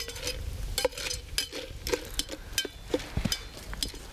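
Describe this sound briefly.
Popcorn kernels being stirred in a stainless-steel billy can over campfire coals, the utensil clinking and scraping against the metal pot in quick irregular strokes.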